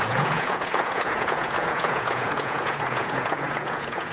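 Audience applauding, a dense patter of many hands clapping that eases off toward the end.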